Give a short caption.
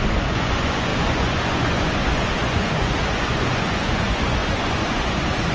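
Waterfall rushing, a steady, even roar of falling water.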